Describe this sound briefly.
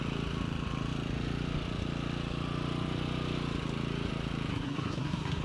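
Small gas garden tiller's single-cylinder engine running steadily under load as its tines churn loose soil in a raised bed.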